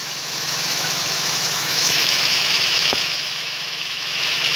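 Fish in an oily onion-tomato masala sizzling steadily in a wok as it is fried (bhuna) on the stove, the hiss swelling a little around the middle.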